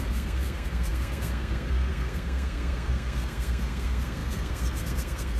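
Paintbrush working gouache onto paper: faint, scratchy bristle strokes in quick runs, over a low steady hum.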